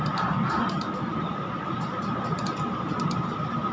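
Computer mouse clicking several times at an irregular pace, over faint hiss and a thin steady hum.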